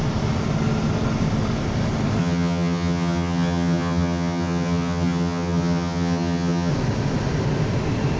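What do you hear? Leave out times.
John Deere 7760 cotton picker running steadily while picking, heard from inside the cab: a constant low drone of the diesel engine and harvesting machinery that does not change.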